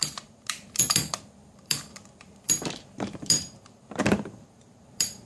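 Two Metal Fight Beyblade tops, Grand Ketos and Aries, colliding as they spin in a plastic stadium: irregular sharp metallic clinks with a short ring, about a dozen in all, with a heavier knock about four seconds in.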